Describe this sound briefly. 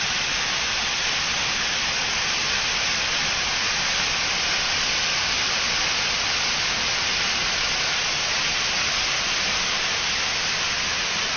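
Dam sluice valve discharging a high-pressure jet of water that crashes into the flooded river below, a steady, unbroken rush of water.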